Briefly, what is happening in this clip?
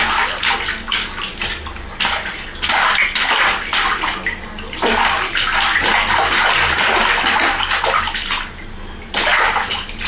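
A baby slapping the water in a small plastic baby tub with her hands: rapid, irregular splashes and sloshing, with a few short pauses.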